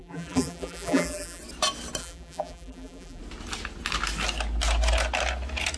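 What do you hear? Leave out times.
Parchment paper rustling as it is pressed into a metal cake pan, with light knocks and scrapes of the pan being handled on a counter.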